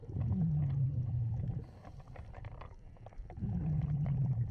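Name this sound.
scuba regulator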